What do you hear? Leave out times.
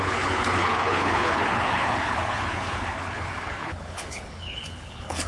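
Outdoor background noise.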